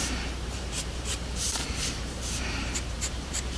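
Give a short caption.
Pencil sketching on paper: faint, short scratching strokes in quick, irregular runs.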